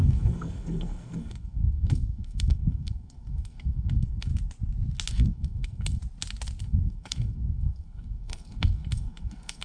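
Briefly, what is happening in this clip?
Canoe being paddled on a lake.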